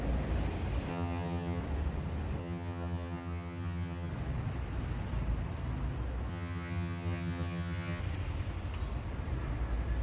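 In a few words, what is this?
rumble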